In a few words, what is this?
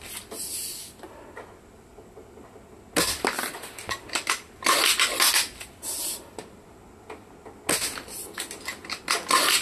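airsoft rifle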